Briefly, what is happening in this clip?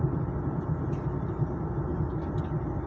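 Inside a Chu-Kuang Express passenger coach: the steady low rumble of the train running on the rails, easing slightly as it slows into a station. A few faint clicks and knocks sound over it.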